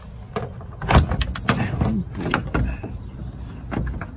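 Sharp plastic clicks and knocks as a tail light's wiring connector is squeezed and pulled free and the plastic light housing is handled. The loudest click comes about a second in.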